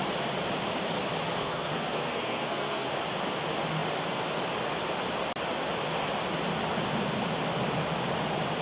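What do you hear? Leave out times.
Steady, even rushing noise with no other distinct sounds.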